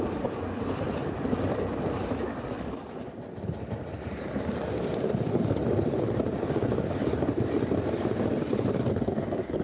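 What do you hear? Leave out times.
Gauge 1 model train running past close by, its wheels rumbling and clicking over the track.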